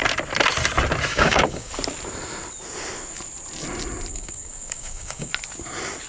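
Handling noise of hands and gear on a plastic fishing kayak while a just-caught flounder is threaded onto a stringer: rustling and scraping, with two sharp knocks about a half and one and a half seconds in, then quieter fumbling with a single click near the end.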